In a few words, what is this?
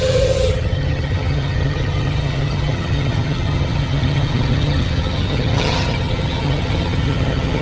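steam whistle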